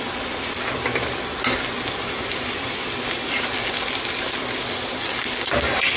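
Egg-and-breadcrumb-coated chicken kababs shallow-frying in hot oil in a pan, a steady sizzle with scattered crackling pops. Near the end a metal spatula knocks a few times against the pan as the kababs are turned.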